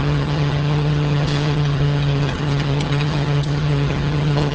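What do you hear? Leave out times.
Metal clinks and rattles of a front brake caliper bracket being unbolted and pulled off the hub.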